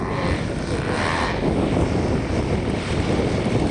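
Engines of two twin-engine radio-controlled scale model aircraft droning as they fly past low, with wind rumbling on the microphone.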